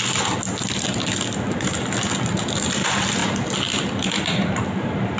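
Dark chocolate pieces rattling and clattering in a small candy box as it is shaken and tipped out into a bowl of cookie dough. The clicks come irregularly, with one sharp click about three seconds in.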